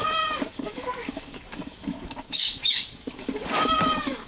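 Goat bleating twice, short wavering calls at the start and again near the end, with two sharp clicks in between.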